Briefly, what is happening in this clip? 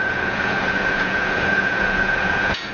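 Hand-tool work on metal portholes: a wrench turning mounting bolts.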